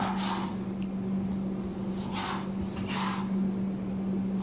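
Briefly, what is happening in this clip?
A kitchen knife slicing raw chicken breast into cubes on a plastic cutting board: about six short strokes, coming in pairs, over a steady low hum.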